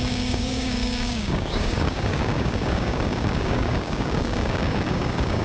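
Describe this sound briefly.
3DR Solo quadcopter's electric motors and propellers droning, heard up close from the GoPro it carries, with wind noise on the microphone.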